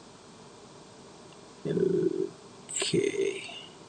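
A man's voice making two short wordless sounds over quiet room tone: a brief hum about two seconds in, then a short mumble with breath near the end.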